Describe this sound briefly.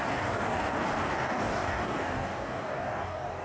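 TransPennine Express Class 185 diesel multiple unit passing at speed.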